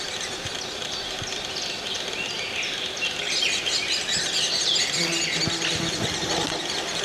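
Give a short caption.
Woodland birds chirping.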